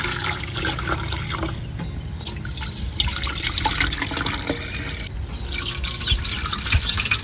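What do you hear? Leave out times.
Sugar-water and yeast bait being poured from a plastic jug into plastic hornet traps, splashing as it fills them, in a few pours with short breaks between.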